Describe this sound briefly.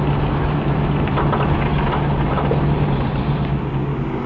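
1979 Pontiac Trans Am's 455 cubic-inch big-block Pontiac V8 running as the car is driven slowly.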